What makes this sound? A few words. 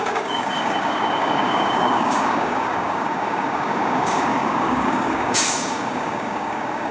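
fire engine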